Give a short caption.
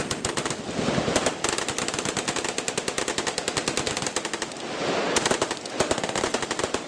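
Many machine guns firing at once along a firing line, their bursts overlapping into continuous gunfire with no pause.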